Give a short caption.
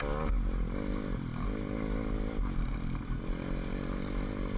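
SSR150 pit bike's single-cylinder four-stroke engine running under throttle.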